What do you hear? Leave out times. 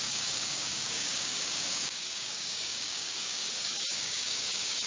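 Steady rushing hiss of a curtain of water pouring off a rock overhang, heard from just behind the falling water.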